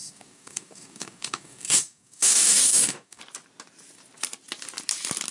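Plastic shrink-wrap on the iPad mini's box torn open by its pull tab: a short sharp tear about one and a half seconds in, then a loud rip lasting about half a second. After it come small rustles and taps as the cardboard box is handled.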